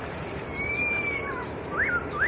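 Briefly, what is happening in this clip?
Black-throated laughingthrush singing: a quick run of looping whistled notes.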